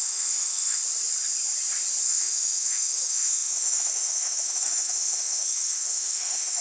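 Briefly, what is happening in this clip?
Steady high-pitched insect chorus.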